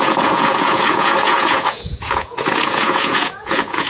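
Shaving brush whisking soap lather in a ceramic shaving bowl: a rapid, wet, crackly swishing of foam, with short breaks about halfway through and near the end. These are the last few strokes that finish a thick, dense lather.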